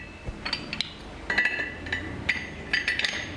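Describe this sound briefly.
Brass kuthu vilakku (oil lamp) parts clinking and ringing as the top ornament is handled and changed: a run of irregular small metallic knocks, each with a short ring.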